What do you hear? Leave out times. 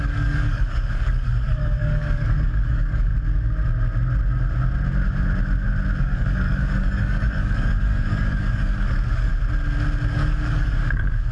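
Caterham Seven's Ford Sigma four-cylinder engine running hard at racing speed, heard on board with wind noise over the open cockpit. The engine note drops and picks up again at several gear changes.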